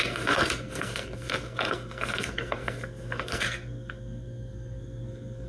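Plastic soft-bait packaging crinkling and crackling as it is handled and opened, a rapid run of short rustles that stops about three and a half seconds in, leaving a faint steady hum.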